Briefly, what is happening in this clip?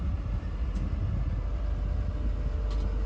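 Heavy diesel equipment engine running steadily, a deep low rumble, with a few sharp clicks or knocks.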